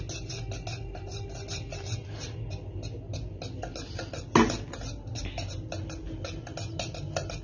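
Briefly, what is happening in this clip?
A metal utensil stirring thick cake batter in a stainless steel bowl.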